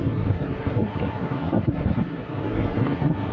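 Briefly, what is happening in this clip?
Wind buffeting the microphone on an open ship's deck, a gusty low rumble, over a faint steady machinery hum.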